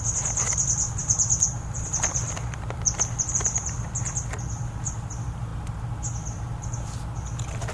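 High-pitched insect trilling in rapid pulsed trains, strongest in the first couple of seconds and breaking up and fading toward the end. A few soft clicks and crunches come through underneath as dogs eat snacks off the gravel.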